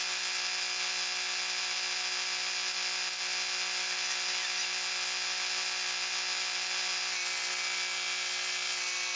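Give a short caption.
Kubota tractor's diesel engine running steadily at an even pitch while it works the backhoe.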